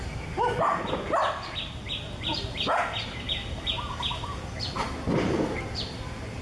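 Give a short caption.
Outdoor animal calls.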